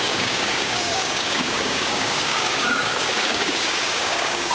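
Steady rushing and splashing of water from a water slide's flow and the pool churned by children landing in it, with a few faint children's shouts.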